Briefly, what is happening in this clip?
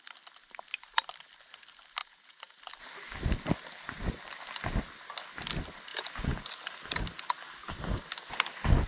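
Snowshoe footsteps crunching in deep snow.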